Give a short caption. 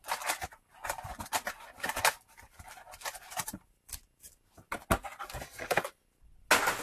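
Hands opening a trading-card box and handling its stack of foil card packs, in irregular bursts of crinkling, tearing and rustling of wrapper and cardboard.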